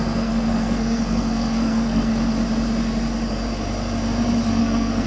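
Hyundai 215 crawler excavator's diesel engine running steadily with a constant low hum as the machine works.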